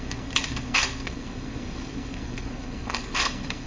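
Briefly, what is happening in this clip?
12-gauge Franchi SPAS-12 shotgun being loaded by hand with game-load shells.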